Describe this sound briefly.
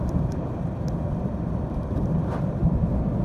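Steady low rumble of a car travelling along a road, heard from inside the moving car, with a few faint clicks.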